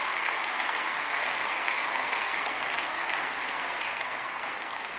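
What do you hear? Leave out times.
A large audience applauding steadily.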